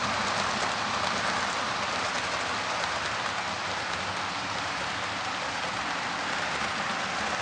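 HO-scale model freight cars rolling along the track: a steady hissing rattle of small metal wheels on the rails that holds an even level throughout.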